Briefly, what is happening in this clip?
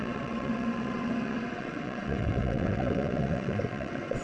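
Scuba diver breathing through a regulator underwater.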